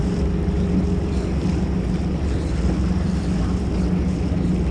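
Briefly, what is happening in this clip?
Sailboat's inboard engine running steadily under way, with cooling water splashing from the wet exhaust outlet at the stern.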